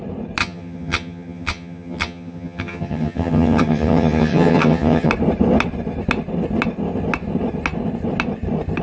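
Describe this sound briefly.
A 2-pound rounding hammer forging a 3/8-inch square steel bar on an anvil.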